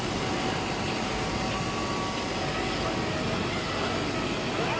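Automatic CNC fabric cutting machine running as its cutting head travels across the table: a steady mechanical noise with faint motor whines that come and go.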